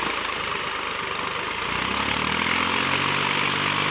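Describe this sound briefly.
Mahindra 275 DI tractor's three-cylinder diesel engine running as it pulls a loaded trolley through mud.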